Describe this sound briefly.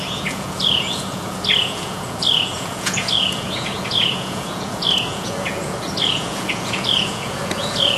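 A bird calling repeatedly.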